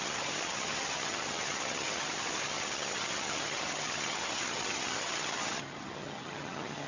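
Rushing water of a fast mountain stream, a steady hiss. About five and a half seconds in it cuts abruptly to a slightly quieter, duller steady rush.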